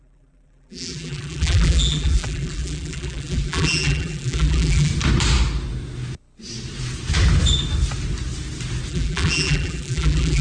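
Wrestlers grappling on a mat: wrestling shoes squeak sharply against the mat and bodies thud down onto it a few times. The same short sequence of squeaks and thuds plays twice, with a brief break in the middle.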